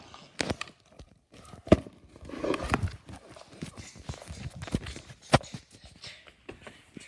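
Irregular knocks and bumps with rustling in between, a few of them sharp and loud, as things are handled and moved about.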